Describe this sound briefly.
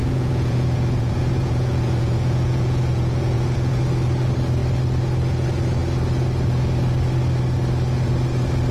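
Piper PA-28 Arrow's piston engine and propeller droning steadily in flight, heard inside the cabin, with a strong low hum and a rushing noise over it.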